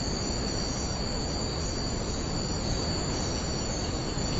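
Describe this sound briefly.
A faint chorus of night crickets: a steady high-pitched chirring.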